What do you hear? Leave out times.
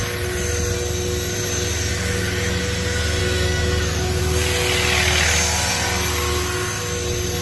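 Align T-Rex 500 RC helicopter flying: a steady whine from its electric motor and drive over the hum of the rotor blades.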